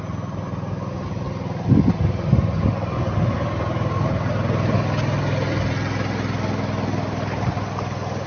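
A small engine running steadily at a low, even pitch, with a few louder knocks about two seconds in.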